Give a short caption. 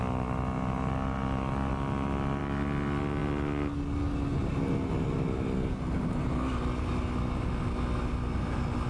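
Motorcycle engine pulling hard.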